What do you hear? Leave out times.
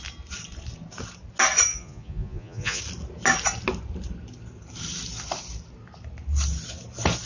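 A hand working maida flour into samosa dough in a stainless steel bowl: repeated rustling swishes of the crumbly dough rubbed against the steel, with several sharp metallic clinks against the bowl.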